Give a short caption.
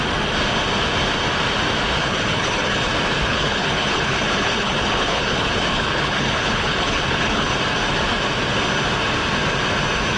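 MiG-29 jet fighter in flight: a steady, even rush of engine and airflow noise with a faint high whine running through it.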